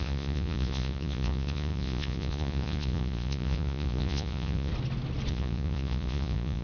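Vehicle driving slowly along a farm road, heard from inside the cab: a steady low engine and road rumble with scattered crackling ticks from the tyres and road surface.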